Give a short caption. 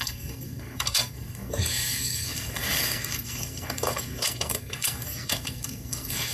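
Scattered small metallic clicks and taps as a replacement high-pressure fuel pump is handled and seated on the engine by hand, over a faint steady low hum. A few sharper clicks stand out.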